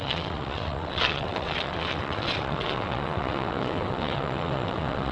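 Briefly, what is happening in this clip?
Steady wind rush on the microphone.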